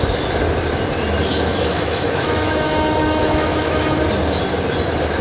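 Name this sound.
horn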